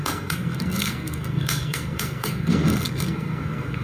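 Small foil seasoning sachet being handled, crinkling with irregular sharp clicks, most of them in the first two and a half seconds, over a steady low hum.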